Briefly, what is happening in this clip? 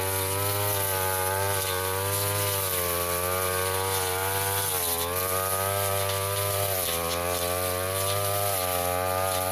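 Yasuka petrol brush cutter running hard.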